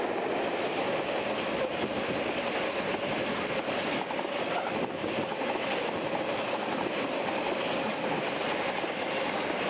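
Covered hopper wagons of a freight train rolling past close by, a loud, steady noise of steel wheels on the rails.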